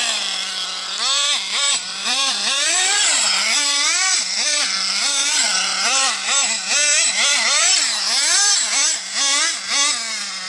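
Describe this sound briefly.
A nitro RC car's small glow engine, fitted with an aluminium tuned pipe, revving up and down over and over as the car drives and slides.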